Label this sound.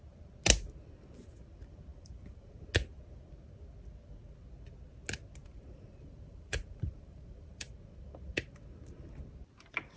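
nail cutters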